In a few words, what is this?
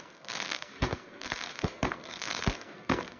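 fireworks cake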